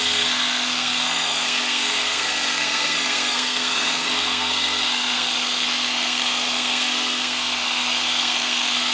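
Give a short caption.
Harbor Freight dual-action polisher running at speed 5, a 4-inch orange foam pad with cutting compound working scratches out of car paint.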